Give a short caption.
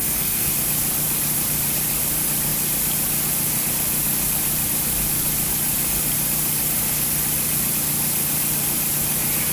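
Small homemade pulse motor with a magnet rotor and drive coil running steadily at full speed: a faint, even hum.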